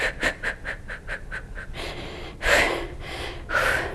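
A woman breathing in quick, rhythmic puffs as she shakes out her body, about six a second and fading away over the first two seconds. Two longer breaths follow, the louder one near the three-second mark and another near the end.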